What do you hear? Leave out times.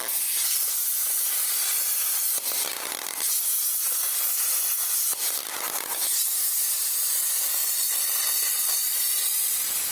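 Plasma cutter torch hissing steadily as it cuts steel sheet.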